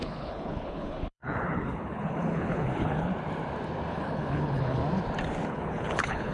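Steady rush of a shallow, clear river running over stones, with a few light splashes near the end as a landed rainbow trout is handled in a net in the water. The sound breaks off for an instant about a second in.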